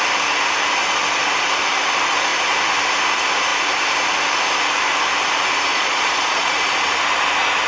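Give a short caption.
Heat gun running steadily, blowing hot air onto a polyethylene kayak hull to melt a plastic welding rod into a crack. It makes an even rush of air with a faint steady hum underneath.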